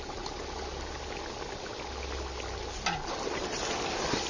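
Thick chicken curry bubbling at the boil in a large metal pot. About three seconds in, a metal ladle clicks against the pot and the curry churns as it is stirred.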